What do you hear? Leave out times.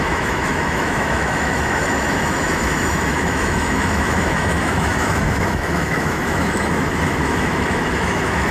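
Steady rumble of a train running on the tracks.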